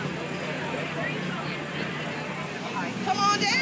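Portable generator running steadily with a low hum under crowd chatter. A high-pitched voice speaks loudly near the end.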